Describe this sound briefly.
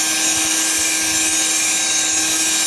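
Electric hand mixer running at steady speed, its beaters whisking cake batter in a glass bowl to mix in the leavening and lemon zest.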